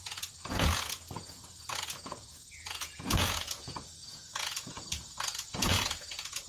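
Three kicks on the kickstarter of a Yamaha XT350's single-cylinder four-stroke engine, about two and a half seconds apart, each a short burst as the engine turns over without catching. The owner suspects a faulty decompression lever.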